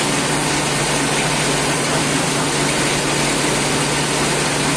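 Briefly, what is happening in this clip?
Stone-crushing plant running: a jaw crusher with its heavy flywheels spinning, along with conveyor belts, in a loud, steady mechanical din.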